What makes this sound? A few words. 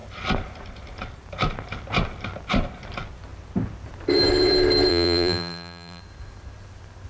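telephone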